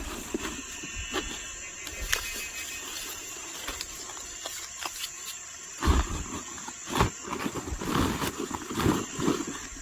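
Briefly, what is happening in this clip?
Freshly cut bamboo shoots being handled and bundled: irregular knocks and rustles of stalks against each other and crackling of dry leaves underfoot.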